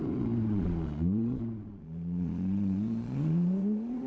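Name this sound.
car engine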